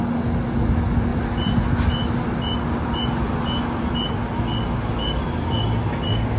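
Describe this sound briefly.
Inekon Trio streetcar stopped at a platform.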